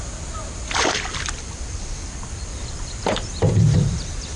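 A small largemouth bass splashing as it is released into the pond, about a second in. Near the end there is a sharp click and then a short low knock.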